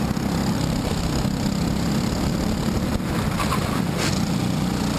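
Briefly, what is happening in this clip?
Briggs & Stratton LO206 four-stroke single-cylinder kart engine running at race pace. Its pitch climbs as it accelerates and drops again as it slows for corners.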